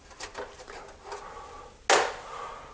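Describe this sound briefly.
Scattered sharp knocks and clunks as an engraved sheet of 3 mm birch plywood is handled on a laser engraver's metal honeycomb bed.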